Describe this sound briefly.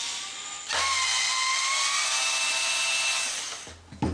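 Hyper Tough 4-volt cordless screwdriver running with a steady whine, backing out the screws that hold the tie rod and A-arm pins on an RC truck's steering knuckle. It runs in two short bursts.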